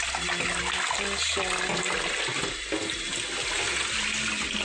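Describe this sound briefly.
Kitchen tap running into a steel pot in a sink while raw chicken pieces are rinsed and rubbed by hand, water splashing steadily. A few sharp knocks stand out.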